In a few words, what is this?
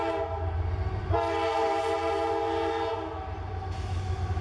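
train horn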